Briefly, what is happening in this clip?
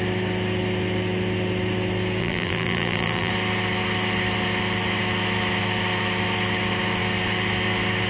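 Ultralight trike's engine running steadily in flight, with airflow rushing past the open cockpit.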